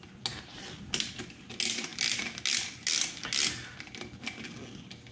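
Hand socket ratchet clicking as plenum bolts are backed out. A few scattered clicks come first, then about five rasping back-strokes, roughly two a second.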